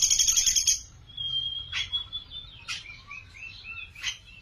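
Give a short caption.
Pelatuk beras, a small woodpecker, calling in a cage.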